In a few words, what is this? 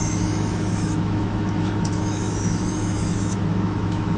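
knife sharpening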